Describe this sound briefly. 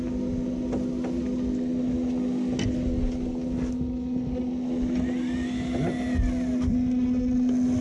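Boat's outboard motor running steadily, a constant hum, with a few knocks and a thump against the hull.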